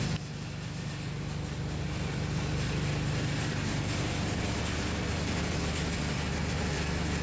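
Gas burners firing a soda kiln: a steady rushing flame noise over a low hum, with a brief sharp jump in level about half a second in.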